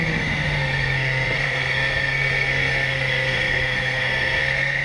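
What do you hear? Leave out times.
BMW S1000XR's inline-four engine under way, heard from close by: revs climb and fall repeatedly as the rider accelerates and rolls off through the bends.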